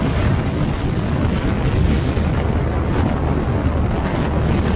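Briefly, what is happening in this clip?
Yamaha NMAX single-cylinder scooter being ridden at steady speed: the engine and CVT drivetrain run under wind rushing over the microphone, with no change in pace.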